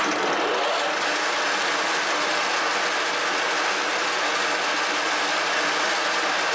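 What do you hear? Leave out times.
1K62 engine lathe running, with a loud, steady gear noise from its headstock.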